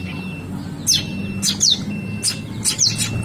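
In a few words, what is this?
bird chicks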